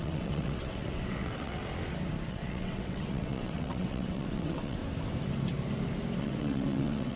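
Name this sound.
traffic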